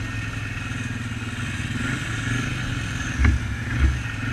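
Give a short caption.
Quad ATV engine running steadily as it rides a dirt trail.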